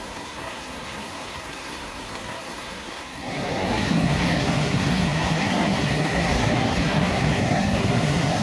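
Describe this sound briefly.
Steady rain hissing.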